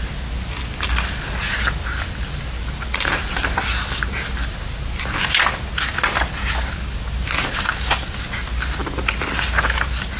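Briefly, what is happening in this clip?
Pages of a paper CD booklet being turned and pressed flat by hand: scattered soft paper rustles and light taps.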